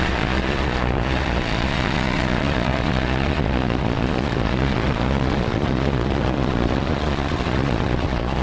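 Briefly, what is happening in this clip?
Heard from inside the cabin of a stripped Ford Crown Victoria race car at speed on a dirt oval: its V8 engine running hard under a steady, heavy rush of wind and chassis rumble, the engine note drifting up and down a little through the laps.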